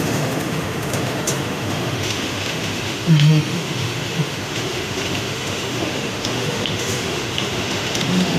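Breaded chicken cheese sticks deep-frying in hot oil: a steady sizzle with scattered pops and crackles.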